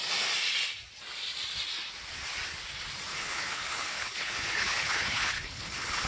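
Skis scraping and carving over packed snow, with wind rushing over the microphone. The hiss comes in surges, dips briefly about a second in, and is loudest about two-thirds through.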